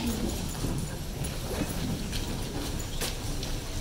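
Footsteps on a wooden stage: scattered light clicks of shoes, with faint murmuring in the hall.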